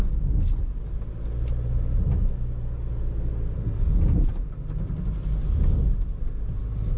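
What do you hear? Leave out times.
2022 Jeep Grand Cherokee 4xe trying to climb a steep off-road slope in four-wheel high, heard as a steady low rumble broken by several bumps, with the tires struggling for grip. The climb fails, which the driver puts down to the tires rather than the four-wheel-drive system.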